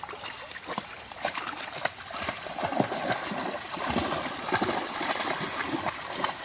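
Dogs and a person wading through shallow creek water, with irregular splashing of legs and paws, busier from about two and a half seconds in.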